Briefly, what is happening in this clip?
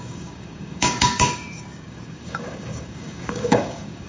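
Spatula knocking and scraping against a stainless steel mixing bowl while meringue batter is folded, with scattered sharp clinks.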